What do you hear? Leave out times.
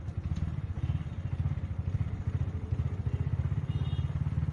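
Motorcycle engine running steadily, its rear tyre spinning against an AC alternator's pulley to drive the alternator.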